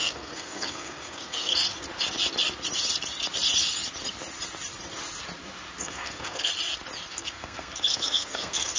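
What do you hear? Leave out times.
Ultrasonic dental scaler working along a small dog's teeth: a high, crackly hiss with rapid clicking as the tip chips off tartar.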